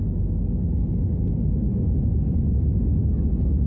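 Airbus A320's CFM56 jet engines and undercarriage rumbling, heard from inside the cabin as the aircraft rolls along the runway, growing slightly louder.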